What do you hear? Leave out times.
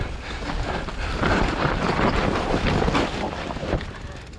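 Mountain bike riding down a rough enduro trail: wind rushing over the action camera's microphone, tyres on dirt and the bike rattling.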